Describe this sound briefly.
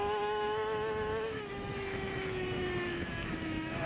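Kawasaki ZX-6R inline-four sport bike engine at racing speed, heard from onboard with wind rush: revs climb hard with quick breaks at each upshift.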